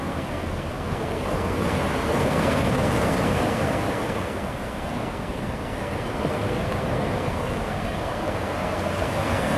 新社村, Fengbin Township - Sound of the waves
Small towns, Traffic Sound, Sound of the waves, Very Hot weather
Zoom H2n MS+XY
Hualien County, Fengbin Township, 花東海岸公路, 28 August 2014